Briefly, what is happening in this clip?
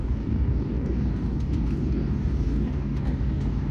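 Steady low cabin rumble of a Boeing 787-9 rolling on the ground after landing.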